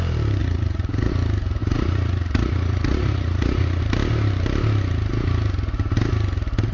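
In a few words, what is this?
motorcycle engine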